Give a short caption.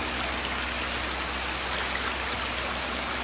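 Shallow river flowing steadily over riffles: a continuous rush of running water, with a couple of faint ticks.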